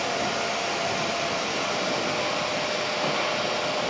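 A poster collator and polybagger packaging line running near full speed: a steady, even machine noise with a faint constant high tone and no separate knocks or breaks.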